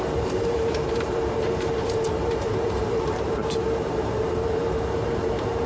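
Airliner cockpit noise while taxiing: the steady drone of the Airbus A330's idling Rolls-Royce engines and air conditioning, with a constant mid-pitched whine and a few faint clicks.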